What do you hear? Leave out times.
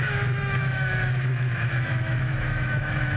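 Dirt-track race car engine heard from inside the open cockpit over a steady low drone.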